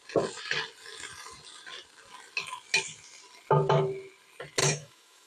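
Wooden spoon stirring onions, bell peppers, garlic and ginger in a stainless steel pot, scraping and knocking sharply against the pot several times, over a faint sizzle.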